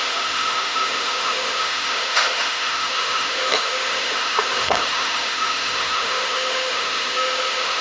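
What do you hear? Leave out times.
A steady machine whine of several fixed pitches in the background.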